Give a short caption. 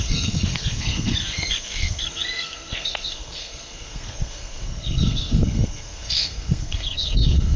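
Many birds singing in quick, arching chirps and whistles.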